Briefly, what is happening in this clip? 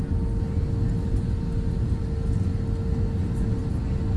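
Steady cabin noise of an Airbus A320 in flight on approach, flaps extended: a continuous low rumble of engines and airflow with a constant hum running through it.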